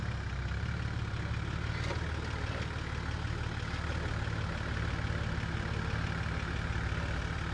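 Nissan GU Patrol 4WD engine running steadily at low revs while the truck crawls slowly over a rock ledge.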